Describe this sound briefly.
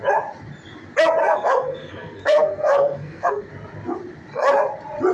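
Dog barking in quick runs of three or four barks, about six runs in all.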